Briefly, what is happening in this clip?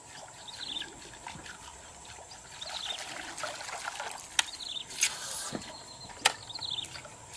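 Topwater lure fishing from a boat: a baitcasting rod cast with the line running out in brief rushes, and water trickling and splashing as the lure is worked.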